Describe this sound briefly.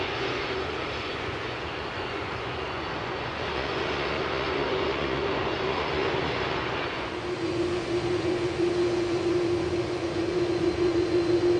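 Airbus A330-300's twin General Electric CF6-80E1 turbofans running at low power as the airliner taxis after landing. A steady jet drone with a strong whine that grows louder as the aircraft draws near.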